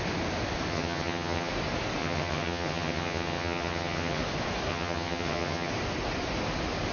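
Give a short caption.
A mountain river rushing over rocks and a small weir: a steady rush of water.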